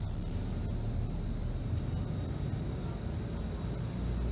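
Hino RK8 R260 bus's six-cylinder diesel engine running under way, heard from inside the passenger cabin together with road noise. About four seconds in, a deep engine drone swells and grows louder.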